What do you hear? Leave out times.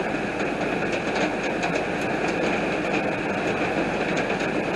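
Steady heavy rain falling on glass and a wet road, an even hiss with many small drop ticks.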